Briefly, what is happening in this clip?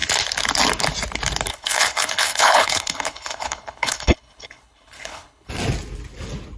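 Trading card pack wrapper being torn open and crinkled by hand.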